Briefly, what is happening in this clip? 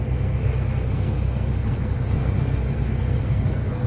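Loaded heavy truck's engine running steadily under load, heard from inside the cab, with a steady low drone and road noise.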